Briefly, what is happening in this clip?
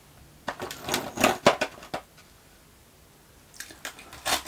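Ice nuggets crunched and chewed close to the microphone: bouts of crisp, crackling crunches with short pauses between them.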